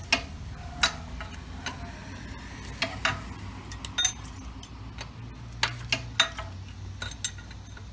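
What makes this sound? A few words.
hand tools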